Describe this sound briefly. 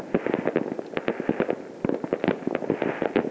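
Many distant fireworks going off at once across a town: a continuous dense crackle of bangs and pops with no pause.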